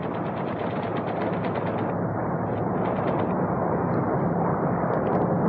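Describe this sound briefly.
Aircraft machine guns firing in one long unbroken burst, a fast steady rattle of shots over a low steady hum, growing slowly louder.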